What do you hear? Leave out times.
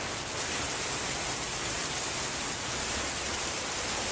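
Heavy downpour, rain pouring down in a steady, even hiss.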